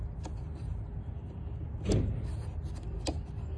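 Plastic clicks and knocks as an electrical connector on a car's air-intake duct is handled and its locking tab worked, over a steady low background rumble. The loudest is a single knock about two seconds in, followed by a sharp click about a second later.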